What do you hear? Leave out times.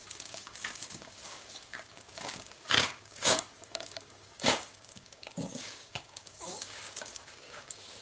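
Jack Russell terrier puppy pawing and nosing at the cushion in a wicker dog basket, with irregular rustling and scratching of fabric and wicker.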